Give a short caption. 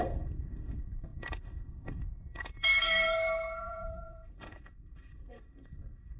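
Metal dishware clanking as it is handled: a few sharp knocks.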